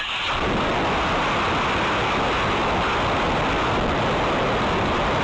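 Model rocket launch heard from its on-board camera: a C6-3 black-powder motor ignites suddenly a moment in, followed by a loud, steady rushing noise of the motor burn and air streaming past the camera as the rocket climbs.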